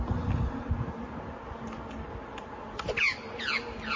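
Australian magpie swooping a cyclist: wind rumble on the microphone, then about three seconds in a sharp knock, which the rider takes for the magpie hitting his helmet, followed at once by a rapid run of harsh falling calls, about four a second.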